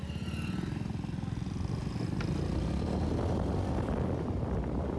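Motorcycle engine running close by while riding at speed, along with road noise, growing louder over the first few seconds.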